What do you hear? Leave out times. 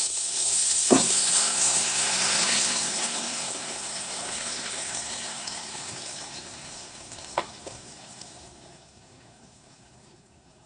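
Hot oil sizzling in a pan as drumstick pieces fry with onions, curry leaves and dried red chillies, broken by a few sharp knocks against the pan.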